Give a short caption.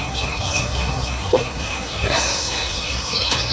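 Birds calling outdoors: long runs of fast, repeated high chirps over a steady high trill, with a low rumble beneath.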